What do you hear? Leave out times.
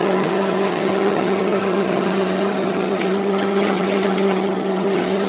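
A steady low machine hum runs throughout. Under it is a faint hiss of a wooden sledge's runners sliding over snow, with a few small clicks.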